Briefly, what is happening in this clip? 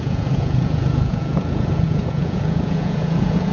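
A vehicle engine running at a steady cruising speed while riding on a paved road, with wind and road noise.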